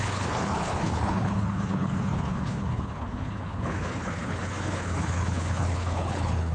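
Engines of classic American cars driving slowly past one after another, a blue early-1970s Buick convertible and then a black 1967 Plymouth, with a loud, deep, steady exhaust note.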